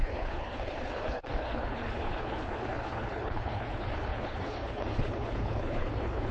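Jet airliner engines running: a steady rush of noise with a deep rumble underneath.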